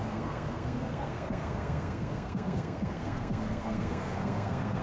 Ambient sounds of sea and people and amusements at Herne Bay, Kent, UK in the last week of July 2021. Things were probably a little quieter than usual because of coronavirus even if the official lockdown ended a week or so earlier.
ambient, field-recording, Herne-Bay, Kent, seaside